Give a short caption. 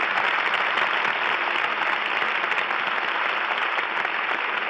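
Studio audience applauding steadily, a dense even clatter of many hands, on an old radio broadcast recording with a dull top end.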